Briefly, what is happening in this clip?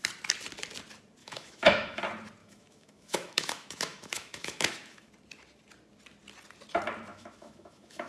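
Oracle cards being shuffled by hand: several bursts of rapid papery flicks and clicks.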